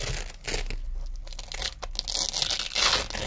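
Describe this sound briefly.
Narrow hook-and-loop (Velcro) strips being peeled off a Velcro-covered board one after another.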